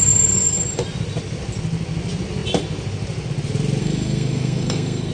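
A steady low motor rumble that swells about three and a half seconds in, with two light metal clicks of a ladle against the cooking pot.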